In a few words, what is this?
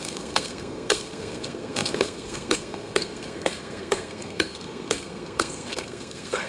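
tool on rock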